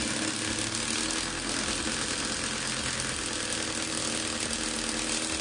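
Stanley 18V cordless impact driver (SBI201) hammering steadily under load as it drives a 150 mm screw into stacked wooden boards, its impact mechanism giving a continuous rapid rattle.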